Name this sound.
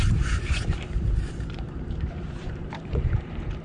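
wind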